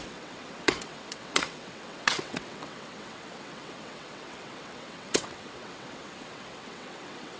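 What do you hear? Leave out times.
Sharp, irregular cracks and knocks of a blade splitting slabs of dry, rotten wood and bark.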